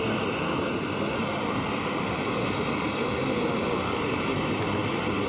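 General Electric table radio's speaker putting out a loud, steady hiss and rush with several stations jumbled together and steady whistling tones. This is the sign of broad, unselective IF stages, which the repairer likens to IF cans with no capacitors in them.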